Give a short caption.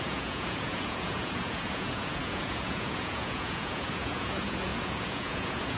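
Steady, unbroken rush of water running through river rapids.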